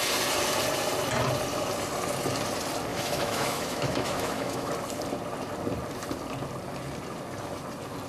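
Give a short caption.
Liquid hissing and bubbling in a hot pan on the stove.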